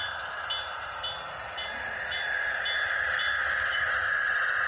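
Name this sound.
model train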